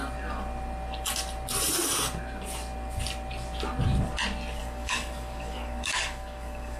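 Eating jajangmyeon noodles with chopsticks: a slurp about one and a half seconds in, then several sharp clicks of the chopsticks against each other and the bowl, the loudest pair near the end. A faint steady hum runs underneath.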